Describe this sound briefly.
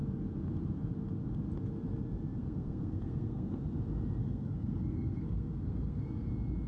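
Boeing 737-300 cabin noise heard beside the engine on approach.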